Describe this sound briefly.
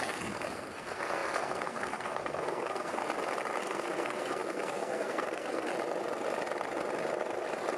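Skateboard wheels rolling steadily over brick paving, a continuous rumble.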